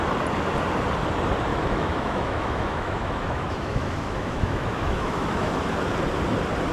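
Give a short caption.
Ocean surf washing steadily, with wind buffeting the microphone.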